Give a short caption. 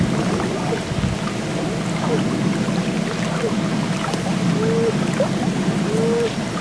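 Steady rush of flowing river water.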